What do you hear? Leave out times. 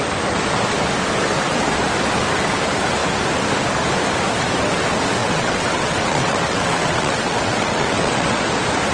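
Steady, even rush of water pouring over a low dam spillway into churning white water below.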